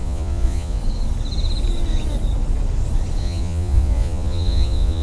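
Wind buffeting the microphone as an uneven low rumble, with a short, high, pulsed chirp repeating about once a second in the background.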